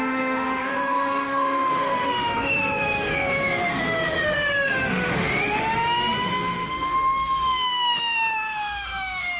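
Police car siren wailing, its pitch rising and falling slowly twice.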